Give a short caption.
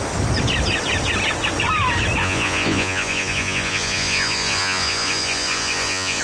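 Farmyard sounds: hens clucking and calling at intervals, mixed with bird chirps and a few sharp clicks.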